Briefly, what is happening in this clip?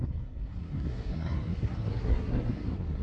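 Heavy wind rush buffeting the microphone while riding a Stark Varg electric motocross bike, a steady low rumble of noise with no engine note.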